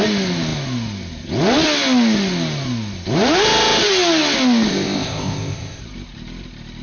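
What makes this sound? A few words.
motorcycle exhaust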